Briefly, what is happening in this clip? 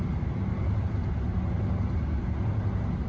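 Steady low rumble of a DART electric light rail train running along the track, heard from on board.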